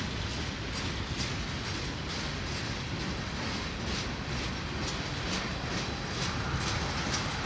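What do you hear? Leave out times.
Freight cars of a manifest train rolling past: tank cars, boxcars and flatcars, steel wheels clicking over the rail joints over a steady low rumble.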